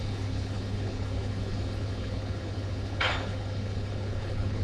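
One sharp metallic clink about three seconds in, a hand tool striking the sheet-metal grille panel being fitted, over a steady low workshop hum.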